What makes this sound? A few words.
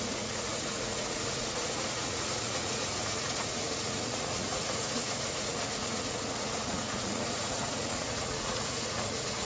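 corn sheller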